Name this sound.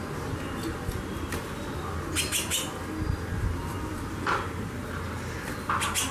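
seedeater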